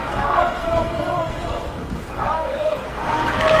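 Voices at a live boxing match: people calling out and talking at ringside over a steady low hum of the venue, growing louder near the end.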